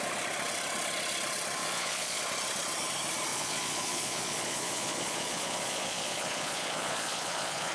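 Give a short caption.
Diesel-electric locomotive hauling a long passenger train on a hill grade, its engine running steadily and growing louder as it approaches.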